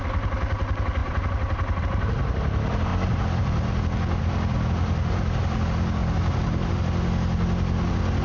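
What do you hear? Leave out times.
ATV engine running under load, revving up and down, as the four-wheeler churns through deep mud and water.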